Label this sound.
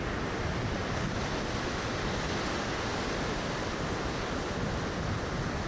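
ocean waves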